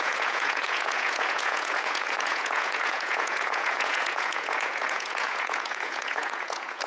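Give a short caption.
Audience applauding.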